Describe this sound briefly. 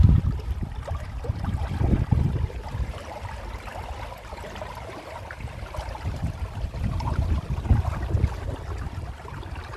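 Water running in a small, shallow stream, a steady rushing hiss.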